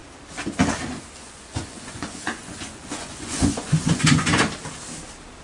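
Cardboard box rustling, scraping and knocking as a cat scrabbles in and around it and pushes the flaps, in short irregular bursts, busiest about three and a half to four and a half seconds in.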